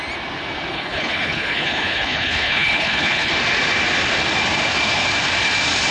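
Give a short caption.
Delta Air Lines Airbus A330-200 taking off: twin jet engines at takeoff power, a loud steady roar with a high whine. The roar swells as the jet rolls past and the whine drops slightly in pitch as it goes by.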